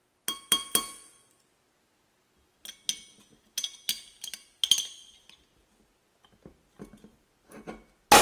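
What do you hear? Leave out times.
A metal spoon clinking and tapping against glass and the metal crown cap of a glass bottle in short bursts of light, ringing clinks.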